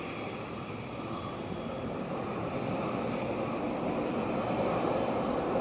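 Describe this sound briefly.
SkyTrain linear-induction-motor metro train approaching, its running noise growing steadily louder.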